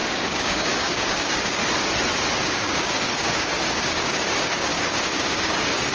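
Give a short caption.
Steady rush of water cascading over rock ledges in a small waterfall.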